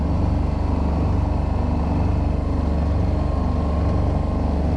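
Sailboat's engine running steadily under way, a constant low drone.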